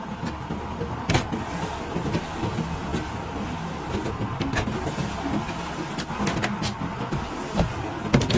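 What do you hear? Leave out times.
Workshop clatter: wooden strips knocking and rattling as they are handled, over a faint steady machine hum.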